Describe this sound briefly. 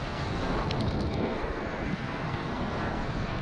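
Broken wave's whitewater rushing and churning around a waterproof action camera at water level, with water splashing over it.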